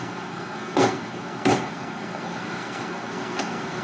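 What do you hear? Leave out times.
Kitchen knife chopping through a red sea bream's bony frame onto a plastic cutting board.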